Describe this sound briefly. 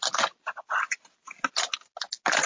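Plastic snack wrappers crinkling and a cardstock box rustling as wrapped cookies are packed into it and the lid is closed.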